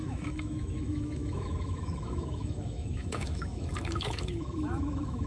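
Frogs calling: two short pulsed trills, one about one and a half seconds in and another near the end, over a lower pulsing call. A sharp click about three seconds in is the loudest sound, followed by a few lighter knocks.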